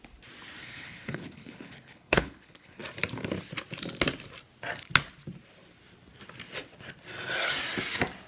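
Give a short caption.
Hands unpacking cardboard delivery boxes: cardboard scraping and knocking, bubble-wrap packing crinkling, and items set down with sharp knocks, all in an irregular run of rustles and thuds.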